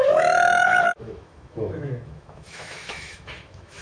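A beatboxer holds one sung vocal note for about a second, sliding up slightly before it levels off, and it cuts off suddenly. Later comes a quieter hiss of an aerosol spray-paint can, in short blasts.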